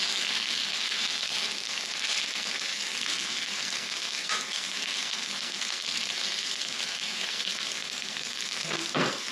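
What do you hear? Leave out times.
Shredded hash browns and other food frying on a hot Blackstone flat-top griddle.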